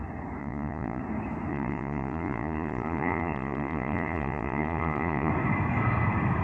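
Renfe Class 130 Alvia train passing at speed: a steady rushing rumble that grows louder throughout, with a thin high whine coming up toward the end.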